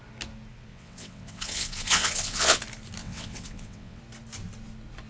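Foil wrapper of a Topps Cosmic Chrome trading-card pack being torn open and crinkled, loudest for about a second from one and a half seconds in, with a few light clicks of card handling.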